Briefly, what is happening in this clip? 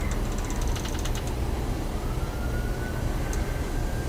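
Tormach PCNC mill making a finishing pass in aluminium, heard faintly: a machine whine that rises in pitch, holds.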